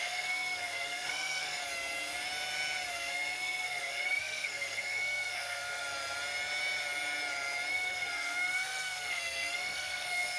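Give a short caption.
Electric car polisher spinning a foam pad with polishing paste against a plastic headlight lens: a steady motor whine whose pitch wavers slightly.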